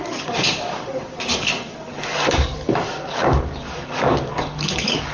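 Wooden treadle floor loom being worked for wool weaving: light clacks and rattles, then three heavy wooden knocks a little under a second apart.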